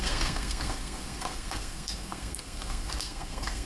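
Scattered light clicks and taps, about eight in four seconds at irregular spacing, from hands and small tools working inside an opened MacBook Pro around its battery connector.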